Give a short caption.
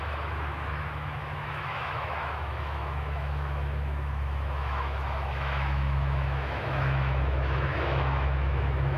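Lockheed C-130K Hercules landing.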